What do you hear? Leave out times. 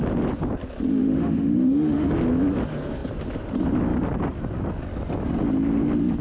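Sherco enduro dirt bike engine under way, revving up and down again and again with the throttle as the bike works along the trail.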